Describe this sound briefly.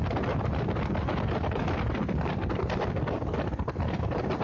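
Wind buffeting the microphone: a loud, steady rushing noise heavy in rumble.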